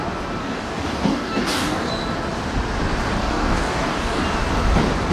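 Hanshin Railway electric train at a station platform, with a short hiss about one and a half seconds in and a low rumble building in the second half as the train moves.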